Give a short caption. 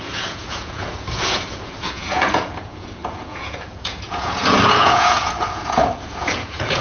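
Cartridge tubes being handled and loaded into a wooden launcher's magazine: rubbing and rattling as they are picked out of a plastic tub.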